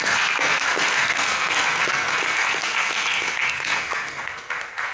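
Congregation applauding, with a steady beat of single claps a little under three a second running through it; the applause dies away near the end.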